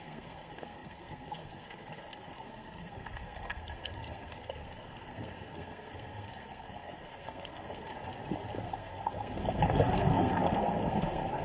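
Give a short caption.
Muffled underwater ambience with faint scattered clicks.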